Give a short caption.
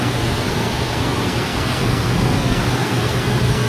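Wind buffeting the microphone over the steady wash of surf on the beach, a continuous low rumble and hiss.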